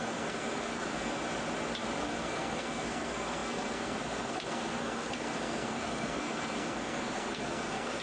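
Okuma Multus B300 CNC lathe running: a steady whir with a low hum, broken by a few faint ticks.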